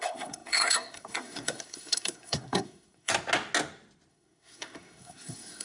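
Irregular metal clicks and clinks from a wrench working a slotted oxygen-sensor socket to tighten an upstream O2 sensor, then being taken off it, with one brief ringing clink about half a second in.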